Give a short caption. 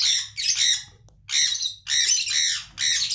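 Sun conures screeching.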